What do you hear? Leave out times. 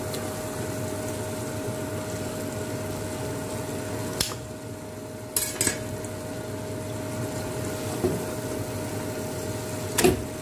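Chicken and tomato-spice sauce sizzling steadily in a cooking pot. A wooden spoon knocks against the pot several times. A steady hum runs underneath.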